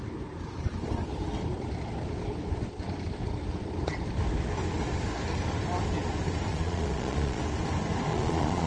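Steady low outdoor background rumble, of the kind nearby road traffic or wind makes, with faint voices in the distance and a single faint click near the middle.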